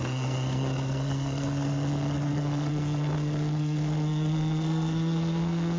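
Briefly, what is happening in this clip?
Motorcycle engine running under way, with wind rushing past. Its pitch climbs slowly and drops back sharply several times.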